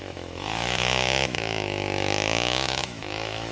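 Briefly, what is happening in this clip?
Quad ATV engines revving while spinning donuts on a dirt and mud track.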